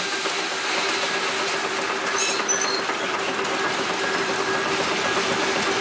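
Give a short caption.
Steam traction engine running steadily.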